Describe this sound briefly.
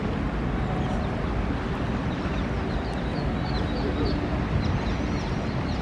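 Steady low rumble of city traffic and the swollen river, with short high chirps of small birds scattered throughout.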